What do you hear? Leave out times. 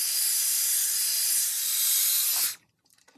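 Dyson Airwrap styler blowing air through its round brush attachment.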